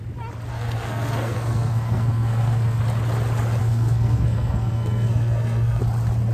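Small sea waves washing over the rocks, with wind on the microphone and a steady low hum underneath.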